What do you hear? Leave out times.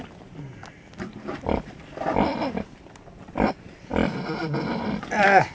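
Farm animal calling in a string of short separate sounds.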